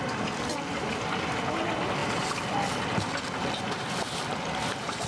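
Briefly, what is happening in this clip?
Tofu deep-frying in a wok of hot oil: a steady sizzle.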